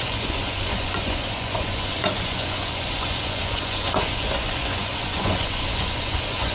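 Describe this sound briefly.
Egg-and-flour-coated potato sticks deep-frying in hot pork lard in a frying pan.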